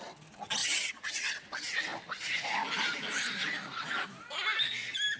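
Monkeys fighting: a rapid run of harsh, noisy screams and squeals that starts about a second in.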